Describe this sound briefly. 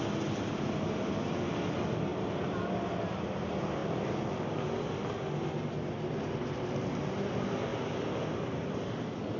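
Several bomber-class stock cars racing on a dirt oval, their engines running together in a loud, steady, dense drone of overlapping, wavering pitches.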